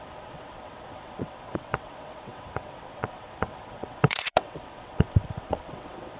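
Raindrops ticking irregularly, a few a second, over a faint steady hum. A little over four seconds in comes a short loud burst of noise that cuts off into a moment of dead silence.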